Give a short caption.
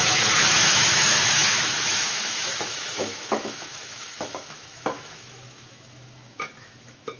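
Hot oil tempering sizzling loudly as cooked toor dal is poured into it.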